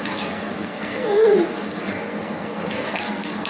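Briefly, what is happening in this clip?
Soft wet sounds of eating by hand: fingers working rice and curry on a steel plate, and chewing, with a few small clicks.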